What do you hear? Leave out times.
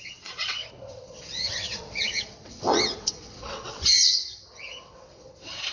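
Pet parrots in an aviary calling: a busy run of chirps and chatter, broken by several sharp, loud screeches.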